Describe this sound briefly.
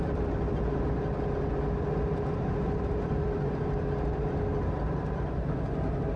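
A Leyland Olympian double-decker bus's engine and drivetrain running hard at motorway speed, heard from inside the bus.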